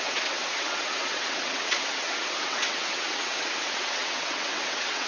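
Steady rush of running water from a waterfall and stream. A sharp click sounds about one and a half seconds in, and a softer one a second later.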